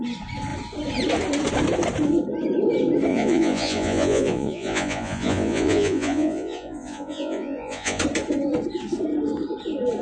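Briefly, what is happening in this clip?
Several domestic pigeons cooing almost without a break.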